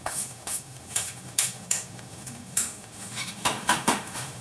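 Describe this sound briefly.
Metal spatula scraping and clinking against a steel kadhai in an irregular string of strokes, stirring grated coconut into thick, bubbling sugar syrup.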